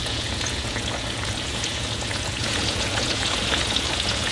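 Battered bone-in chicken deep-frying in hot peanut oil in a cast iron skillet: a steady sizzling hiss dotted with many small crackles and pops.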